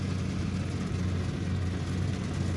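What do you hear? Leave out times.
Rice combine harvester working: its engine and threshing machinery make a steady, even hum with a regular pulsing.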